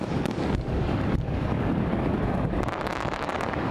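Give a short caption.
Fireworks display: aerial shells bursting in many sharp bangs and crackles at irregular intervals, over continuous low noise.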